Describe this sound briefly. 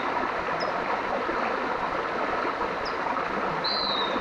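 Small mountain stream flowing steadily.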